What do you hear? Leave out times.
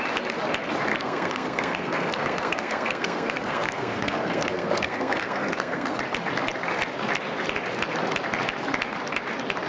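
Audience applauding steadily: many hands clapping in a dense, irregular patter.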